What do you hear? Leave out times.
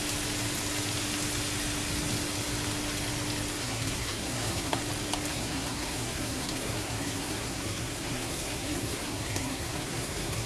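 Diced potatoes, vegetables and sucuk sizzling steadily in oil in a frying pan.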